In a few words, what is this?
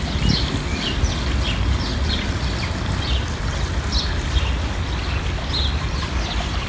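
fountain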